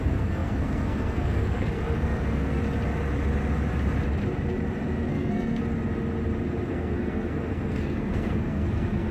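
Ikarus 280 articulated bus's diesel engine running steadily, with a deep low rumble that eases about three and a half seconds in.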